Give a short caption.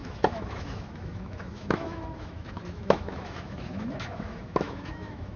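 Tennis ball struck by rackets back and forth in a doubles rally on a clay court.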